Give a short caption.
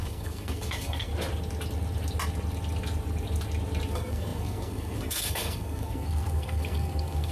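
Kitchen clatter at a beef-offal stall: scattered knocks and clinks of a cleaver, ladles and a wire strainer against a wooden chopping block and steel pots, over a steady low hum. The knocks come singly.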